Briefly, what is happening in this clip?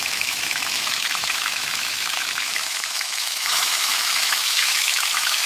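Fish fillets frying in hot oil in a cast iron pan over a campfire.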